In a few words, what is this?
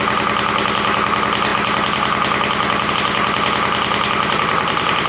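generator engine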